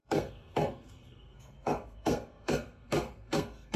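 A run of eight sharp smacks, two close together, then after a short pause six more at a steady pace of about two or three a second: blows landing on a bent-over person's body.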